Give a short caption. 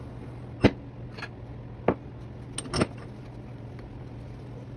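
A string of short, sharp knocks and clacks from wood, glass and metal being handled in a steel bench vise fitted with wooden jaw pads, about eight in all.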